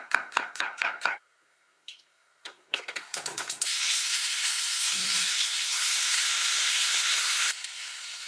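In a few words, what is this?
sizzling pot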